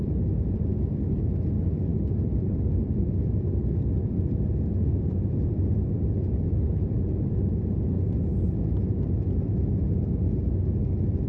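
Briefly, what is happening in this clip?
Steady, loud low rumble of engine and airflow noise inside an aircraft cabin in flight.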